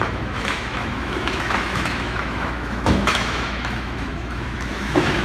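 Ice hockey play in a rink: skates scraping the ice and sticks and puck knocking, with the sharpest knock about three seconds in.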